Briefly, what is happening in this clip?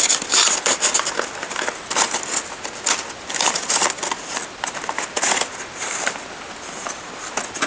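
Folded origami paper modules rustling and crackling as they are handled and slotted into one another.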